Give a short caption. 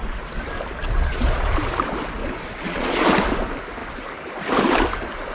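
Wind buffeting the microphone and small waves washing at the shoreline.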